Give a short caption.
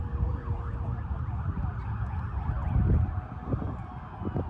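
Emergency vehicle sirens wailing, rising and falling in pitch, over a low, gusty rumble of wind on the microphone.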